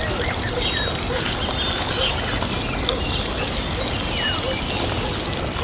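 Birds chirping, many short high calls one after another, over a steady rush of flowing water.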